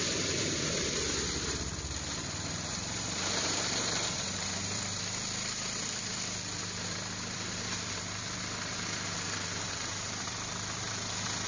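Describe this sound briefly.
The Lombardini diesel engine of a Ferrari 95RS compact tractor runs steadily while driving its brush-cutting mulcher.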